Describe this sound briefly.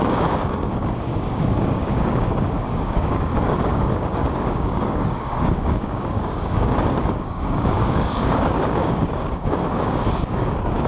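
Steady wind rumble on the microphone of a car-mounted GoPro while driving, mixed with the car's road noise.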